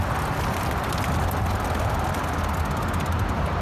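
Steady outdoor background noise: a low, uneven rumble with a hiss above it and a few faint clicks.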